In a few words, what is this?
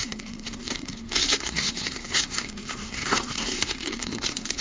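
card pack wrapper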